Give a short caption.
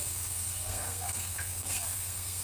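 Ground meat and vegetables for pinakbet sizzling in a pan over a steady low hum.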